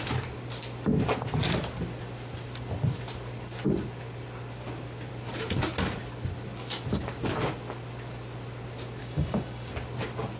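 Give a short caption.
Cats leaping at a feather wand toy: about eight irregular thumps and scrabbles of paws landing and pushing off, over a steady low hum, with a faint high whir that comes and goes.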